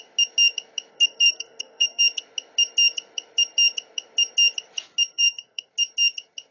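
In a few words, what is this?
battery charger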